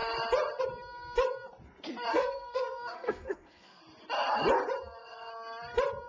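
Squeeze-toy rubber chicken screaming over and over as a greyhound bites and tugs it: several loud shrill squawks, each under a second long, with a few sharp knocks between them.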